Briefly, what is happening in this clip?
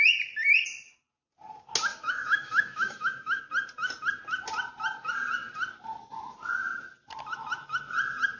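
Whistled training calls for cockatiels.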